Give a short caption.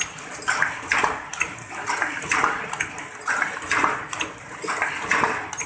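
Paper cup forming machine running: a dense, repeating metallic clatter from its indexing mould turret and forming stations, over a faint steady hum and a high hiss.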